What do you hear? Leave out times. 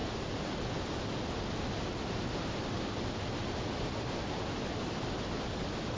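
Steady rushing of a mountain river flowing over rocks, an even hiss with no pauses.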